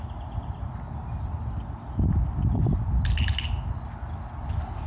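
Small birds chirping in short repeated trills, one run at the start and another about four seconds in. About two seconds in come a few loud low thumps, followed by a quick run of clicks.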